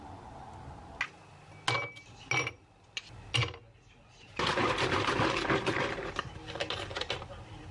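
Ice cubes dropped into a glass tumbler one at a time, four ringing clinks, followed by a longer crackling rattle of a plastic ice-cube tray being handled. A few lighter knocks come near the end.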